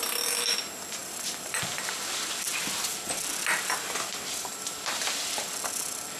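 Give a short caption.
Light clicks, taps and scrapes on a wooden parquet floor as a kitten bats a small toy about and scrabbles with its paws, coming in irregular clusters with short gaps between.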